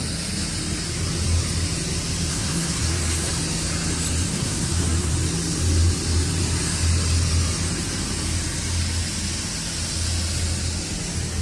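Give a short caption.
Electric inflatable blower running steadily: a loud fan hum with a rush of air.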